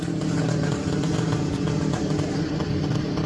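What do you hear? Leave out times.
Chainsaw engine running at a steady high pitch while cutting a branch.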